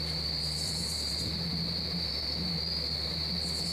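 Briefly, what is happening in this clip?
Insect chorus: a steady, high cricket trill.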